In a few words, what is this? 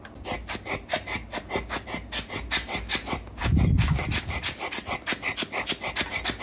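overlock machine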